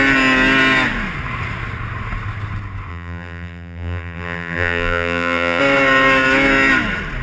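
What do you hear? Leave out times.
Ski-Doo MXZ 600 snowmobile's two-stroke twin engine being throttled up and down. About five strong surges each rise in pitch and fall back, with lower running between them.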